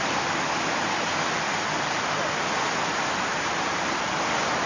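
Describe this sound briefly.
Steady, even rushing background noise of a city street, with no distinct sound from the tram standing out.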